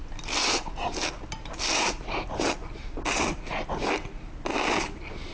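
A person slurping noodles, with about eight short, loud sucking bursts spread irregularly over six seconds.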